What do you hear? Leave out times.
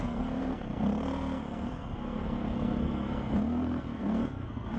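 KTM dirt bike engine revving up and down with the throttle as it is ridden up a rocky trail.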